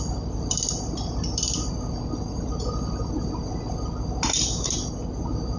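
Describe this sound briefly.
Light metallic clinks of a spanner against the bolts and piston top of a marine engine air starting valve as the bolts are turned in by hand.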